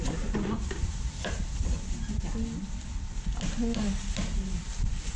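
Kitchen knife slicing on a round wooden chopping block: a handful of sharp, irregular knocks as the blade cuts through and meets the wood.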